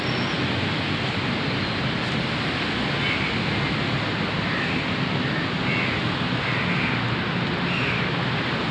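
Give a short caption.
Steady rush of a flowing river, an even wash of water noise that holds at one level.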